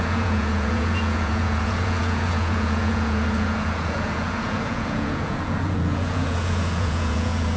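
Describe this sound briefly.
Diesel engine of a Caterpillar 320 hydraulic excavator running steadily under working load as it digs and swings, a continuous low drone with a faint thin whine above it.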